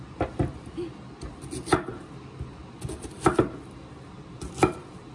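Large kitchen knife chopping a peeled onion on a wooden cutting board: about six sharp knocks of the blade on the board, spaced irregularly, a second or so apart.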